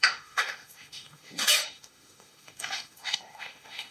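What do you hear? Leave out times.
Metal spoon scraping and clinking against a steel kadai while stirring thick masala gravy, in irregular strokes.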